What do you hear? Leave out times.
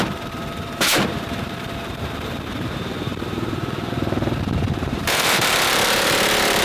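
Helicopter door-mounted machine gun firing.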